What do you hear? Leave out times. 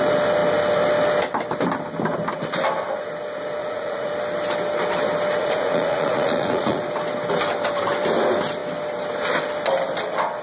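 Brunswick A-2 pinsetter running through its cycle: a loud, steady machine drone with a constant whine, broken by sharp knocks and clatters from the moving deck and pins.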